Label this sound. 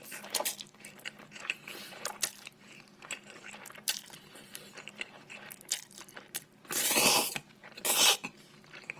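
eating noodles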